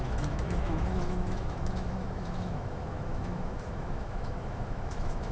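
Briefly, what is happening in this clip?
Inside a city bus cruising along a road: the engine runs steadily under the tyre and road noise, with occasional light clicks and rattles from the cabin.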